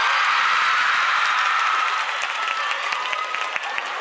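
Audience applauding with some cheering, loudest for the first two seconds, then thinning to scattered claps.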